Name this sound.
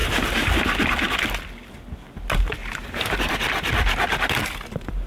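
hand saw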